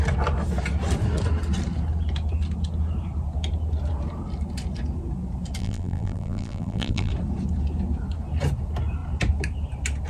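Plastic wiring-harness connectors and a bundle of loose wires being handled and fitted together: scattered light clicks and rustling, over a steady low hum.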